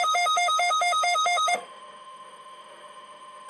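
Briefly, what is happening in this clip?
Emergency Alert System header on weather radio.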